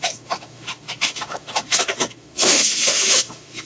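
Foil trading-card packs crinkling and rustling as they are handled: a run of short, sharp crackles, with one longer, louder rustle about two-thirds of the way through.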